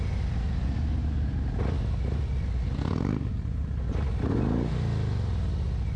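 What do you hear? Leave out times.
Harley-Davidson Road King's V-twin engine running steadily while the motorcycle is ridden.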